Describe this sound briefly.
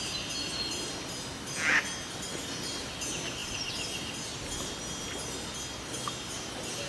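Outdoor rural ambience: birds calling over a steady hiss, with a high, pulsing trill that comes and goes.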